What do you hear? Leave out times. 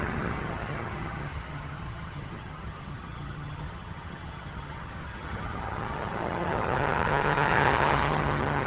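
Road traffic.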